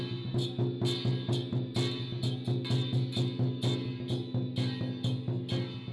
Pilgrimage group, In the temple